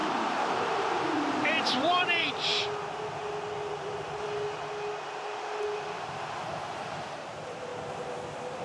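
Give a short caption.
Stadium crowd cheering a goal as a dense, steady mass of voices.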